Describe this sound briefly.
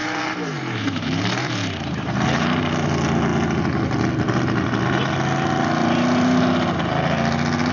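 Mega mud truck's engine running hard at high revs with a wavering pitch while the truck tears across dirt.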